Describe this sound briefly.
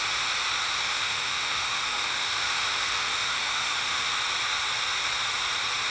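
Laifen Swift high-speed hair dryer running steadily: an even hiss of blown air with a few faint high tones in it.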